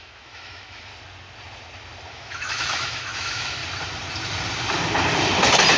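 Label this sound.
train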